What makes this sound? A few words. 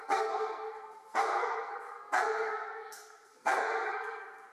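dog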